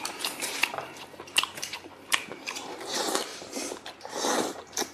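A man chewing and biting a mouthful of roast lamb leg meat close to a clip-on microphone: irregular wet smacks and clicks of mouth and teeth.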